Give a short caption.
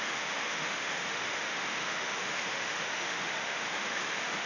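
Heavy rain falling steadily on dense tropical foliage and a paved driveway, an even hiss with occasional sharper ticks of single drops.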